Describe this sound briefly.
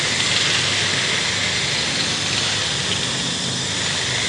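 Steady outdoor background hiss, high and even.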